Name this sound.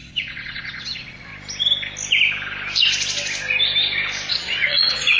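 birds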